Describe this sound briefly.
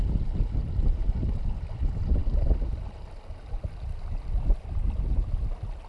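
Small mountain stream splashing and tumbling over granite boulders into a pool, heard close up, under a heavy, uneven low rumble of wind buffeting the microphone.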